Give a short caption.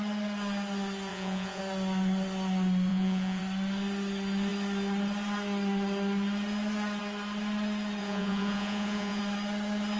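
Makita random orbital sander running steadily, sanding the factory finish off a veneered wooden tabletop: a constant motor hum with sanding hiss.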